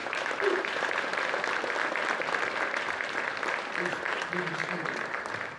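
Audience applauding: dense, steady clapping that begins to die away near the end.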